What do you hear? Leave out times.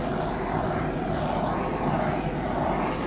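Handheld hot-air blower, such as a heat gun, running steadily over the freshly poured acrylic paint, with a rushing airflow that wavers as it is moved about.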